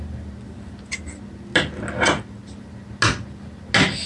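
A few sharp clicks and taps from hands handling yarn and craft items on a tabletop, about five over four seconds, the loudest at the very end.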